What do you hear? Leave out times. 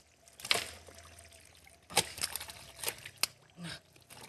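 Hands working through wet mud and shallow muddy water, squelching and splashing, with several sharp wet splats at irregular intervals.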